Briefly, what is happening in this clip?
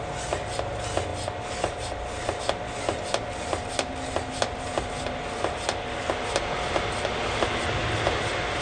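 Gasoline being siphoned from a car's fuel tank into a plastic jug through a hand siphon pump and hose.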